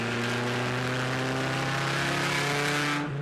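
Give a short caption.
A race car's engine heard from inside the cabin under racing load.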